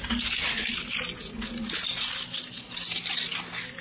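Chocolate wrapper crinkling and tearing as it is unwrapped by hand, a run of sharp crackles that thins out near the end.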